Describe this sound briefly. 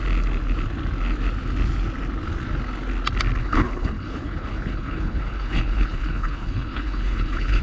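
Mountain bike ridden along a dirt singletrack: tyres rolling over the dirt and the bike rattling and knocking over roots and bumps, with a steady wind rumble on the microphone.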